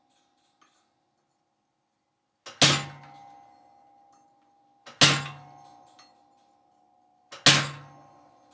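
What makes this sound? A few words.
treadle hammer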